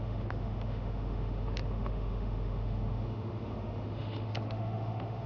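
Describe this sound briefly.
Subaru Impreza WRX's turbocharged flat-four idling from a cold start, the idle hunting up and down between roughly 1,500 and 2,000 rpm, the weird cold-start fault the owner is recording.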